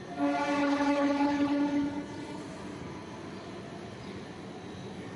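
A horn blast, a chord of several tones held for just under two seconds, over a steady hum.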